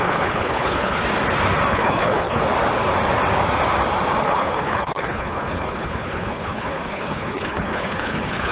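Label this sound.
freight train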